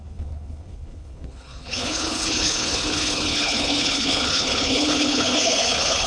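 Cordless DeWalt drill boring a pilot hole into rough-cut cedar for a lag screw: it starts about one and a half seconds in, runs at a steady speed with an even motor whine for about five seconds, then stops abruptly.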